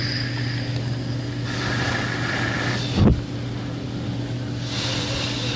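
A homemade e-cig mod being fired and drawn on. There is soft hissing for over a second, then a sudden puff of breath hitting the microphone about three seconds in, then more hissing near the end. A steady electrical hum runs underneath.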